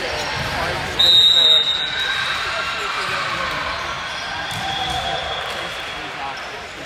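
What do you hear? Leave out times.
Indoor volleyball play on a hardwood court: sneakers squeak sharply on the floor several times, and the ball thuds as it is hit and bounced, under players' voices calling out in an echoing sports hall.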